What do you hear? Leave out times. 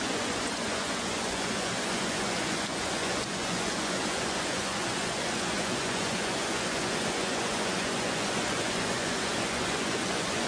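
Muddy floodwater rushing in a torrent across a road: a steady, dense rush of water with no break.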